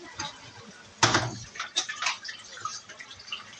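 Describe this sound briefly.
Water splashing and dripping in a stainless-steel sink as peeled green plantains are washed by hand, with scattered knocks and ticks of fruit and bowls against the sink.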